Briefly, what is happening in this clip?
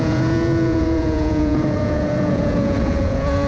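Motorcycle engine at high revs on track, its note climbing and falling with the throttle through corners, with several sudden jumps in pitch as gears are shifted.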